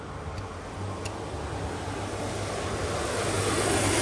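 Pesa SA136 diesel multiple unit approaching and drawing level, its diesel engine hum and wheel-on-rail noise growing steadily louder.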